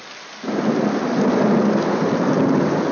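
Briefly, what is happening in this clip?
Thunderstorm: steady heavy rain with two claps of thunder.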